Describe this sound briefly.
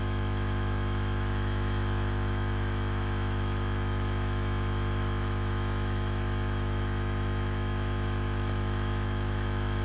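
A steady, unchanging hum with a hiss beneath it, with no separate events.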